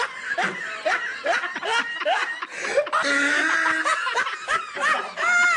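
People laughing: a string of short laughs about every half second, with a louder breathy stretch of laughter about three seconds in.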